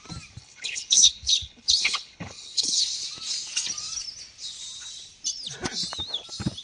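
Many short, high-pitched chirps and squeaks, some sweeping upward, with scattered sharp knocks and rustles throughout.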